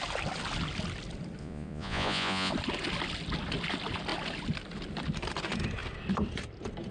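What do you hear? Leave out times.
Hooked speckled trout thrashing at the surface beside a kayak as it is brought in and landed by hand: two spells of water splashing full of sharp slaps.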